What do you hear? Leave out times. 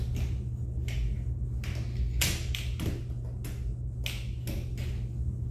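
A hard-shell carry-on suitcase being handled by its telescoping handle: scattered light clicks and taps.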